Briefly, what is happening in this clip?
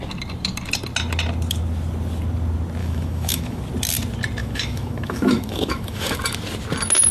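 Scattered metallic clinks and taps of a wrench and wheel bolts as the rear wheel of a BMW R1200GS is unbolted from its hub.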